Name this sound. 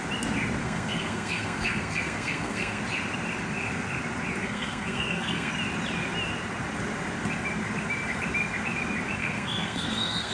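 bird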